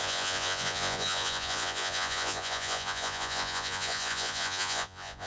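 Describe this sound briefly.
Round file rasping against the cutters of a saw chain in quick repeated strokes, stopping for a few short pauses: the chainsaw chain being hand-sharpened.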